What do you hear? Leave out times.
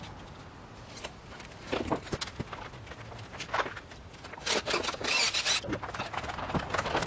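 Wooden 2x4 boards being handled and pulled off a wooden cart frame during disassembly.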